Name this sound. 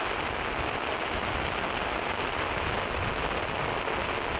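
rain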